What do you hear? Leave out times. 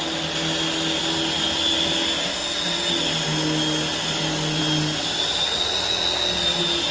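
Dyson DC21 Motorhead canister vacuum running, its motorized powerhead pushed back and forth across a rug. A high motor whine wavers up and down in pitch with each stroke over a lower hum.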